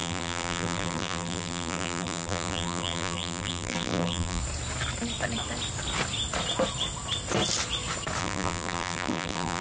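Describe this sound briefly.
Scattered knocks and clatter of hands-on food preparation: a knife on a wooden chopping block and baguettes handled on a metal grill rack.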